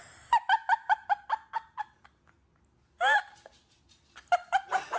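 High-pitched giggling: a quick run of about eight short laughs starting about half a second in, a single longer rising-and-falling laugh a little past the middle, and a few more quick laughs near the end.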